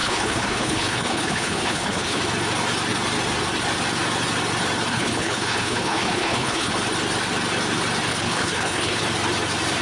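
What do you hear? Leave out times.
Boom truck's diesel engine running steadily while it powers the hydraulic crane lifting a truck cab, swelling slightly a few times as the crane works.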